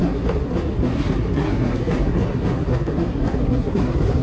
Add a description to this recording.
früjahr 07 morgens abfahrt des firmen eigenen kalk transport zuges an europas grösstem kalkabbaugebiet, project: :resonanzen - neandereland soundmap nrw - sound in public spaces - in & outdoor nearfield recordings